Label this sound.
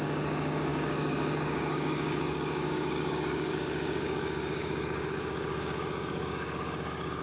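car engine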